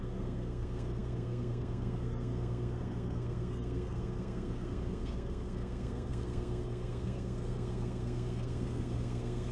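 A steady low mechanical drone holding one pitch throughout, with a few faint short high chirps around the middle.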